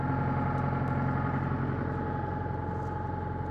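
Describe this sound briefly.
An engine idling steadily: a low, even hum with a faint held whine above it. Light ticks of footsteps on gravel come and go.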